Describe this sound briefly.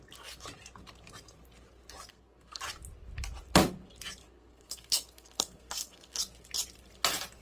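A fork clinks and scrapes against a stainless steel mixing bowl as it mashes softened cream cheese and butter together.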